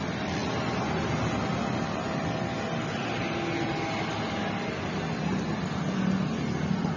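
Steady din of busy city road traffic, with motorbikes and auto-rickshaws running past.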